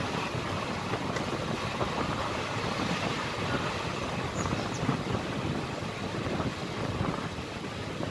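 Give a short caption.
Running noise of a passenger train heard from an open coach doorway: a steady rumble and clatter of wheels on rail mixed with rushing air. It gradually gets quieter.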